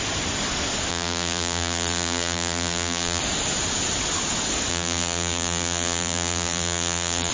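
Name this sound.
waterfall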